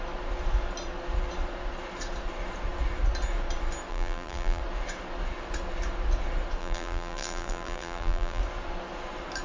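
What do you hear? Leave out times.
Light metallic clicks and clinks of small valve parts being handled on a Honda HRM 215 mower engine's cylinder head.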